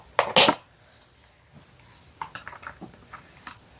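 Cardboard box handled as a tightly packed plastic model horse is worked out of it: one sharp knock about half a second in, then a run of faint light ticks and rustles in the second half.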